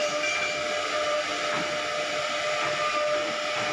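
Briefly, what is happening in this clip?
CNC wood router running: a steady machine whine with a wide hiss over it, holding the same pitch throughout.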